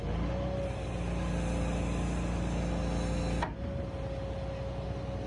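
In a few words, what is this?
engine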